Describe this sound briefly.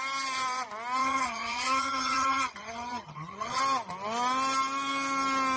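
Snowmobile engine revving hard as the sled ploughs through deep powder snow, its pitch dipping and climbing again and again as the throttle is worked.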